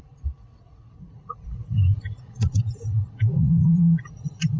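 Trouser fabric being handled and shifted about on a tabletop: quiet at first, then low rustling and bumps with a pair of sharp clicks about two and a half seconds in and another click near the end.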